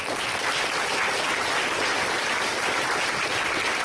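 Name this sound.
audience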